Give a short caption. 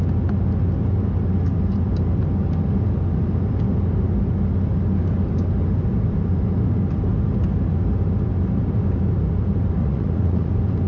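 Steady cabin noise of an Embraer 190 in flight: a deep, even rumble of its GE CF34-10E turbofans and the airflow past the fuselage, heard from a window seat over the wing, with a faint steady whine above it.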